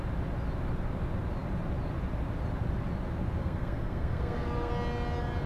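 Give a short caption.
Panama Canal electric towing locomotives (mules) running along the lock-wall track: a steady low rumble.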